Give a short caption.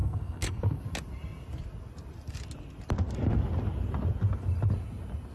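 Aerial firework shells bursting in an irregular series of about a dozen booms.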